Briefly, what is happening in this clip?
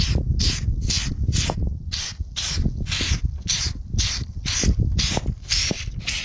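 Aerosol spray can hissing through its straw nozzle: two longer sprays.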